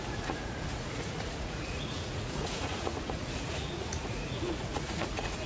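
Outdoor forest ambience: a steady hiss with a few faint, short high chirps and scattered sharp clicks or snaps, which come more often in the last couple of seconds.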